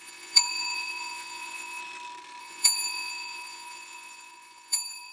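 A bell struck three times, about two seconds apart, each ring dying away slowly.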